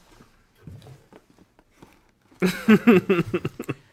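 A person laughing in a run of short bursts, starting about two and a half seconds in after a quiet stretch with faint handling sounds.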